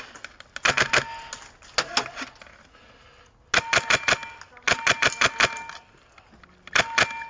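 Airsoft gun firing in five short rapid bursts of sharp clicks, about ten shots a second.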